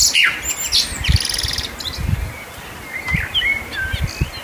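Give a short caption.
Songbirds singing, in two bouts of quick, warbling phrases with a quieter stretch between them.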